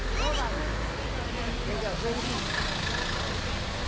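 Street ambience: a steady low rumble of traffic, with short snatches of people's voices.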